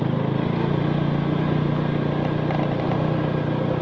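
Motorcycle engine running steadily at an even low speed, heard from the rider's own bike.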